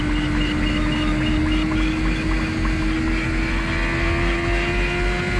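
Suzuki GSX-R600 inline-four engine under way at high revs, heard from on the bike, its note rising slowly and steadily as it gains speed, over heavy wind noise.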